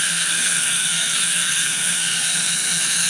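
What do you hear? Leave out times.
High-speed dental handpiece running steadily with water spray, a steady high-pitched hiss, as a fine diamond bur preps an implant abutment under water irrigation.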